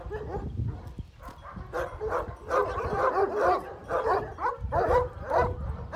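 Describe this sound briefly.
A yard full of Kangal shepherd dogs barking together, many barks overlapping without a break.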